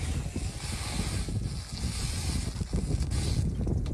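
Water hissing and sizzling on a hot steel coil, with wind rumbling on the microphone; the high hiss dies away just before the end.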